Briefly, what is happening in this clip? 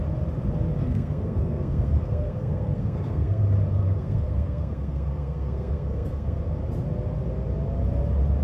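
Inside a moving New Flyer Xcelsior XD60 articulated diesel bus: a steady low engine and road rumble, with a drivetrain whine that slowly rises and falls in pitch as the bus speeds up and slows in traffic.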